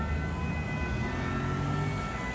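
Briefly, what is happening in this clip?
Emergency-vehicle two-tone siren, the French high-low alternating type, coming in over street traffic rumble, growing louder to a peak late on.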